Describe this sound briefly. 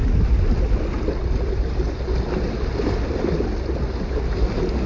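Steady wind rumbling on the microphone, with small waves lapping against the shoreline rocks.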